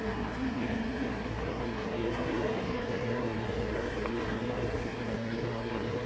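Steady hum of a subway train standing at the platform, with its air conditioning and onboard equipment running. A low steady tone gives way to a higher one about one and a half seconds in.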